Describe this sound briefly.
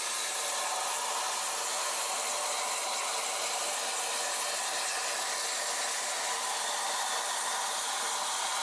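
CUT50L plasma cutter's torch cutting 1/8-inch mild steel.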